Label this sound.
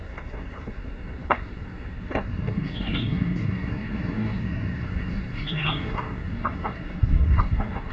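animal calls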